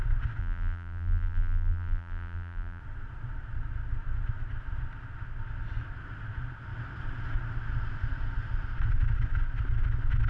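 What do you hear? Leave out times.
Wind buffeting the action camera's microphone on a fast road-bike descent.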